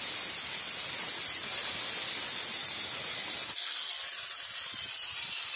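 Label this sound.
angle grinder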